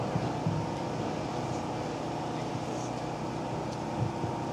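Outdoor background: a steady low hum under a faint murmur of voices, with a few soft low thumps.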